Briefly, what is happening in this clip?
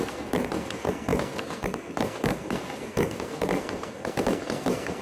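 Consumer fireworks cakes firing a rapid run of shots and bursting bangs.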